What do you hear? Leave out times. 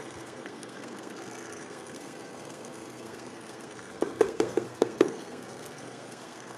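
Peppered sardine sauce simmering in a stainless steel pot, a steady bubbling.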